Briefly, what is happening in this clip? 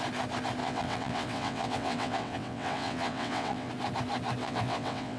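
Blue shop towel scrubbing inside a plastic battery compartment, wiping up alkaline leak residue.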